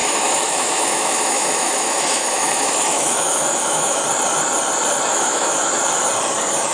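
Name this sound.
gas torch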